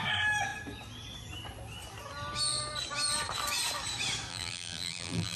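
The end of a rooster's crow trails off in the first half second. After a quieter stretch, a second, fainter fowl call comes about two and a half seconds in, with small birds chirping lightly behind it.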